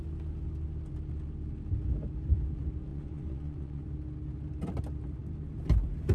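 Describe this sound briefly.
Pickup truck engine idling steadily, heard from inside the cab.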